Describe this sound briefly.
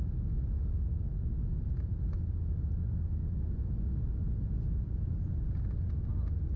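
Steady low rumble inside the cabin of an Airbus A380 taxiing, heard at a window seat over the wing, with a few faint clicks.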